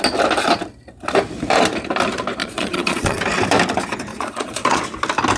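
Loud rustling and clattering handling noise close to the phone's microphone: a dense run of scrapes and knocks that starts suddenly and keeps going with brief pauses.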